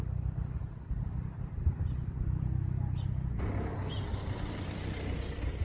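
Street background dominated by the low engine rumble of a car, with a few short high chirps; the sound changes abruptly about three and a half seconds in and turns hissier.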